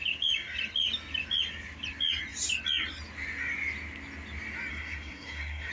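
Birds chirping: many short, quick calls, busiest for the first three seconds, then sparser and fainter.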